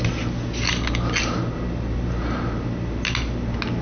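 A few faint, sharp clicks from an Esterbrook Estie fountain pen's spring-loaded cap as it is pushed in, twisted and pulled off: three spaced clicks in the first second and a half, then a quick double click near the end, over a low steady hum.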